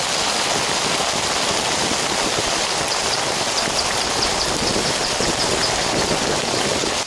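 Seafood broth boiling hard in a pot over a wood fire: a steady bubbling hiss that cuts off suddenly near the end.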